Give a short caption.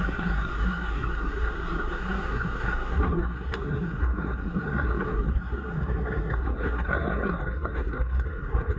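Auster J4 light aircraft's four-cylinder Blackburn Cirrus Minor engine and propeller running steadily, with the rush of wind over a wing-strut camera, during a low approach and landing on a grass strip.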